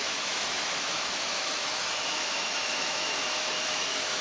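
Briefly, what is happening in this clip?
Woodworking machinery running with a steady, loud rushing noise.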